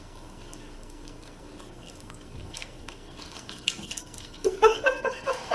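Close-up chewing of roasted chicken with light clicks, then, about three-quarters of the way in, a woman laughing in about six short, high-pitched bursts.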